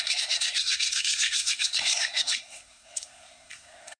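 Rapid, even scratching strokes, about ten a second, which stop about two and a half seconds in; a few faint ticks follow.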